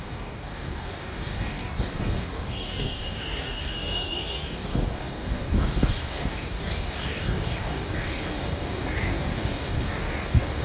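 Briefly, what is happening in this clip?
Crows cawing now and then over a steady low outdoor rumble.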